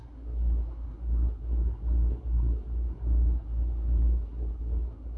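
Braun food processor's blender running, blending milk, cocoa, coffee and ice, heard as a low motor rumble that swells and fades about twice a second.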